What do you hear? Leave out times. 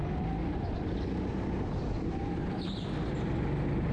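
Go-kart's small petrol engine running hard from the driver's seat, its pitch rising and falling as the kart accelerates and slows through the corners. Several short high squeals from the tyres sliding on the slick floor.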